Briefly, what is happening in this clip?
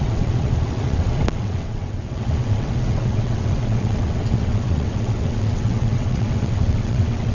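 Steady low rumble of a car driving, heard inside the cabin.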